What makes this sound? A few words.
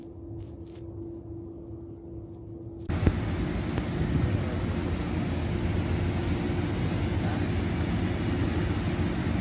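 running water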